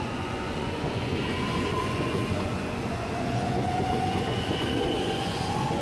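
Six-car second-generation Alstom X'trapolis electric train moving off along the platform, its traction motors whining in rising sweeps that climb, drop back about halfway through and climb again, over steady wheel and rail rumble.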